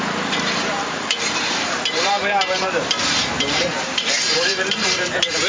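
Food sizzling on a hot griddle, then from about one and a half seconds in, a run of quick sharp clinks and taps of a metal spatula against the griddle and pan.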